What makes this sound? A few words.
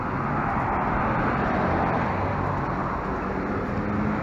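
road traffic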